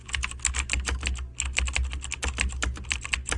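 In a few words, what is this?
keyboard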